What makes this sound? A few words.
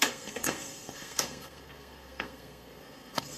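kitchen handling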